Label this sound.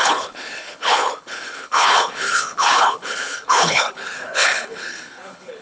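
breathing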